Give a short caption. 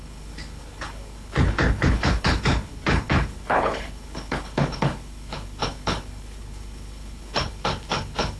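Silversmith's hammer striking silver.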